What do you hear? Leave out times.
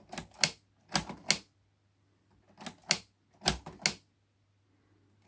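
Keys of a LEGO typewriter model being pressed one after another, each stroke a sharp plastic clack. The strokes come in irregular runs broken by short pauses.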